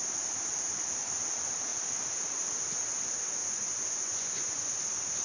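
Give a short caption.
A stream running steadily, with a continuous high-pitched chorus of crickets over it, the crickets the loudest part.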